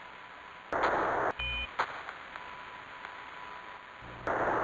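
Two-way radio transmission noise in the style of a space-mission voice link: two loud bursts of static hiss, about a second in and near the end, with short beeps at the start and about 1.5 s in, over a low hiss and a faint steady tone.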